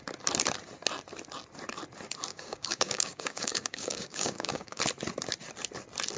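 A foil snack bag of chips crinkling and crackling as it is cut open across the top with scissors: a dense run of sharp, irregular crackles.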